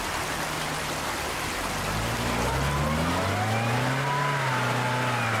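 UAZ Patriot SUV's engine revving as it crawls through muddy ruts: the pitch climbs from about one and a half seconds in, peaks near the middle and falls away again, over a steady wet hiss of tyres working in mud.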